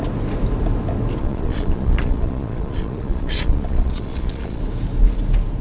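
Steady low road and engine rumble inside a moving car's cabin, with a few light clicks scattered through it.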